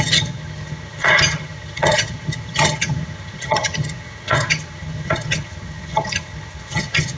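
Kitchen knife chopping raw prawn meat on an end-grain wooden cutting board: slow, even knocks of the blade on the wood, a little more than one a second.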